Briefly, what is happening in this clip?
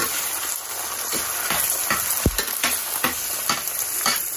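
Beaten eggs sizzling in hot oil in a stainless steel skillet.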